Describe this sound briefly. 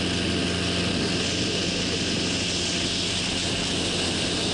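A minitrike's small engine and pusher propeller drone steadily in level cruise, with a constant hiss of rushing air over the wing-mounted microphone.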